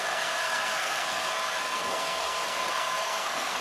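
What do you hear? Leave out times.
Kubota ARN460 combine harvester's diesel engine running loud and steady as the machine drives on its crawler tracks, with a faint steady mechanical whine over the engine noise.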